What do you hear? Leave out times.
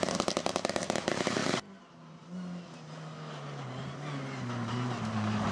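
Rally cars at full throttle on a stage, in several cut-together clips. A car's engine runs at high revs with stepped gear changes.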